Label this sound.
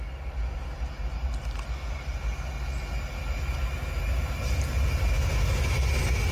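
freight train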